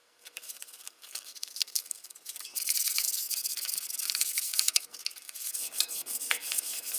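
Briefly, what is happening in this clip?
A 2014 Toyota Fortuner's front brake rotor being hand-sanded with 120-grit sandpaper.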